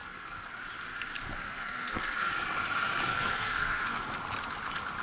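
Bicycle riding over rough city asphalt, heard from a camera on the bike: steady tyre and wind noise that grows slightly louder, with scattered rattles and a sharp knock about one and a half seconds in.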